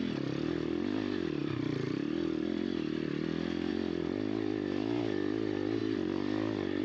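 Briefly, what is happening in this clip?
Apollo RFZ pit bike's swapped-in 150cc single-cylinder four-stroke engine running hard under load on a steep hill climb, heard from on the bike, its pitch wavering with the throttle.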